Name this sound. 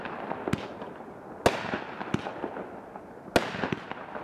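fireworks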